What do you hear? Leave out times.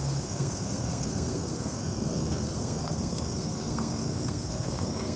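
Steady high-pitched chorus of insects, with faint irregular crunching clicks as a cat chews dry kibble from a plastic tray, over a low rumble.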